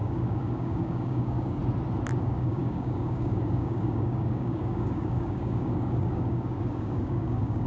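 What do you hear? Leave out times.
Steady rumble of a moving car heard from inside its cabin: an even low drone of road and engine noise that holds the same level throughout.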